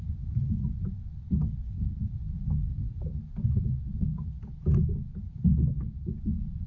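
Sea water lapping and slapping against the hull of a Hobie Outback fishing kayak: an uneven low rumble with many small irregular knocks and splashes.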